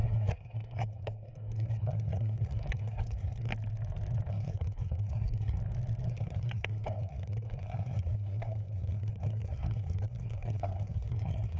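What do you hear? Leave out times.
Cyclocross bike riding over rough grass and gravel, heard through a handlebar-mounted camera: a loud, steady low rumble of tyre and frame vibration with scattered knocks and rattles from the bumps.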